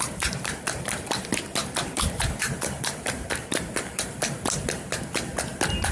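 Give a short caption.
Mayonnaise being slapped.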